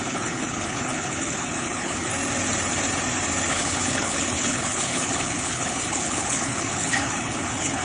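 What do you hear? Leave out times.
Sumitomo SH350HD crawler excavator's diesel engine running steadily under load while it clears brush, with a few sharp snaps and knocks.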